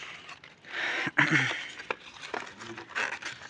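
A plastic bucket and a crusted basin being handled, with knocks, clicks and scraping. About half a second in there is a short rush of noise.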